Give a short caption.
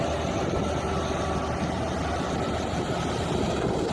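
Farm tractor's diesel engine working steadily under load as it hauls a boat trailer up out of the surf through wet sand, with waves washing and wind buffeting the microphone.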